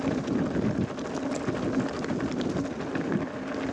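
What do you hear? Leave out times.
Niner mountain bike rolling over a rough, stony trail: steady tyre noise with clicks and clatter from the bike, and wind on the microphone.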